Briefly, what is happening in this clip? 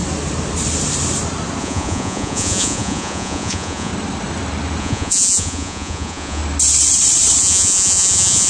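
A Long Island Rail Road diesel commuter train standing at the platform with a steady low rumble, its air brakes letting out bursts of hiss: a short one.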